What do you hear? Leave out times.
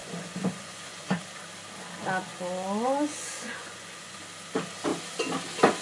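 Garlic, onion and tomato sautéing in a pan, sizzling steadily.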